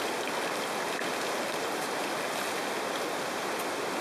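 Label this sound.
ambient noise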